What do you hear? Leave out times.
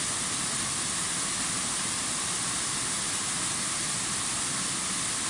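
Small waterfall pouring over a rock ledge into a pool: a steady, even rush of falling water with a strong hiss.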